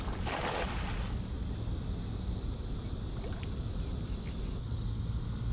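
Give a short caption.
Wind buffeting the microphone as a steady low rumble.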